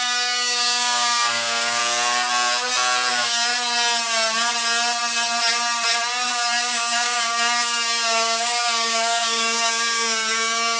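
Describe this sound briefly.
Handheld oscillating multi-tool running steadily with a buzzing whine, its blade cutting a groove through glued-down hardwood flooring. The pitch wavers slightly as the blade loads and frees.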